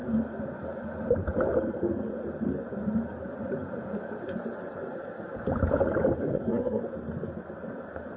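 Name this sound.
underwater bubbles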